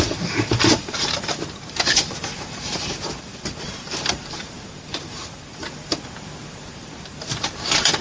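Handling noise from a plastic Polaroid Supercolor 635CL instant camera turned over in the hands: scattered soft clicks, taps and rustles, with a cluster in the first second and sharper clicks about 8 seconds in.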